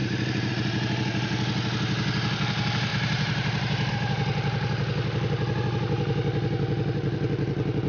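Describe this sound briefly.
Suzuki SV650's 645 cc V-twin, fitted with a Scorpion carbon-fibre exhaust, idling steadily.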